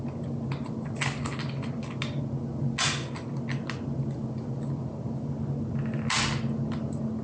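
Rubik's Clock puzzle being worked by hand: a few light plastic clicks, and two sharp, louder clicks about three seconds apart.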